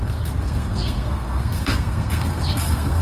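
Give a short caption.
Wood fire crackling in a drum stove under a stockpot.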